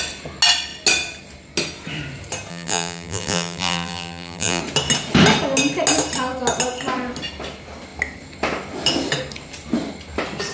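Metal spoons clinking and scraping against ceramic plates, with plates being handled on a wooden table: a run of sharp clinks at uneven intervals.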